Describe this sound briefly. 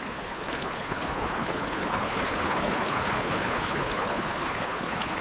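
Steady rain falling.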